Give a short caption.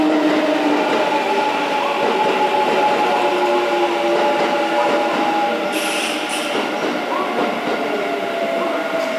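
Kintetsu 9820 series electric commuter train running past over the rails.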